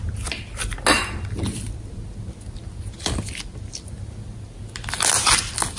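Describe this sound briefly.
Slime handled by hand and taken from small plastic pots: scattered sharp clicks.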